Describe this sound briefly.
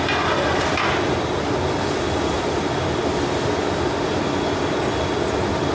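Steady roar of a glassblowing hot shop's furnace and glory-hole burners, with a few short, sharp clinks scattered through it.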